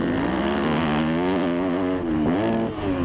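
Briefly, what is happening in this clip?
250cc dirt bike engine being ridden hard, its revs rising and falling again and again as the throttle is opened and closed.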